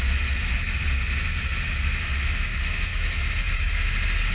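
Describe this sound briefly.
Fendt 512 TurboShift tractor driving on the road, heard from inside the cab.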